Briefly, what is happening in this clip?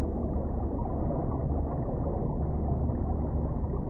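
Steady, muffled low rumble of underwater ambient noise picked up through an action camera's waterproof housing, with nothing high-pitched and no distinct events.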